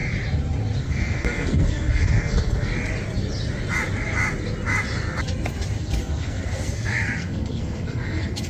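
Crows cawing repeatedly, a string of short harsh calls through the middle, over a low steady rumble.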